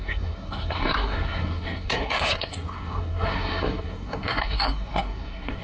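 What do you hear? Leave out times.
Irregular metallic clicks, clinks and scrapes of a socket wrench and loose metal parts as nuts are undone on a Citroën 2CV engine's carburettor.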